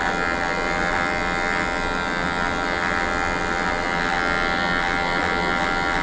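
Cordless electric hair clipper fitted with a No. 1 guard, buzzing steadily as it cuts hair short at the back of the head.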